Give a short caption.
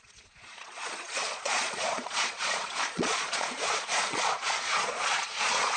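Muddy water sloshing and splashing as a round sieve is swirled and shaken in shallow water to wash gravel, with stones rattling on the sieve's perforated metal bottom. The sound comes in swelling waves with a couple of sharper knocks.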